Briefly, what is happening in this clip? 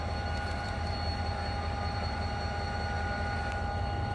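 Diesel locomotive approaching on the line, its engine rumbling low with a steady high-pitched tone held over it.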